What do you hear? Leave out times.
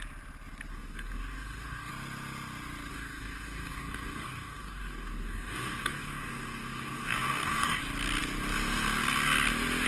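KTM enduro motorcycle engine under way, its pitch rising as it accelerates and dropping back again several times as the rider shifts and rolls off the throttle, heard from a helmet-mounted camera.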